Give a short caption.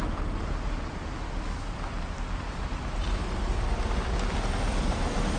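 Street traffic: cars and trucks passing on a town road over a steady low rumble.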